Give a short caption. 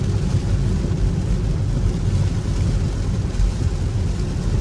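Cabin noise of a battery-electric Hyundai Ioniq 5 driving on a wet road in heavy rain: a steady low rumble of tyres on the wet surface, with a fainter hiss of rain and spray.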